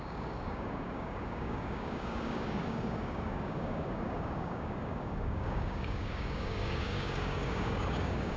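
Steady city road traffic: a continuous wash of passing vehicles and engines, a little louder in the second half.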